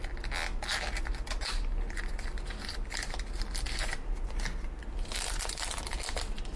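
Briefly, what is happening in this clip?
A miniature cardboard toy box being opened by hand and a crinkly plastic wrapper pulled out and handled.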